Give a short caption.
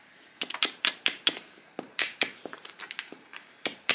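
Flintknapping a stone biface disc.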